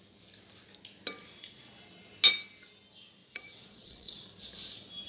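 A spoon clinking against a serving plate while scooping caramel pudding. There are a few sharp clinks, each with a short ring, and the loudest comes about halfway through.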